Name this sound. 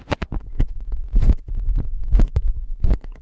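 knocks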